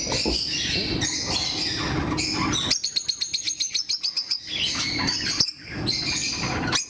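Many small caged parrots, lovebirds and budgerigars, chattering and chirping together. About two and a half seconds in, a fast run of short, high chirps, about eight a second, lasts under two seconds.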